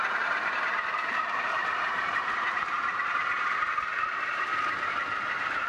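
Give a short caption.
Model diesel locomotive's DCC sound decoder playing a diesel engine note through its small speaker as the train runs, with wheels rattling on the track.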